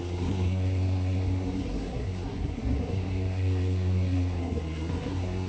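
An engine running steadily at idle: an even low hum with a few held tones.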